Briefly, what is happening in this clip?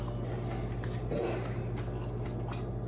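Eating at the table.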